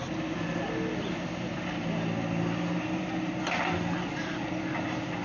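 JCB 3DX Super backhoe loader's diesel engine running steadily while the backhoe digs, with one short sharp knock about three and a half seconds in.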